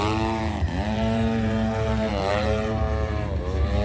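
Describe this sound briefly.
Engine and propeller of a 120cc AJ Aircraft Slick 540 RC aerobatic plane in flight, its pitch rising and falling several times as the plane manoeuvres overhead.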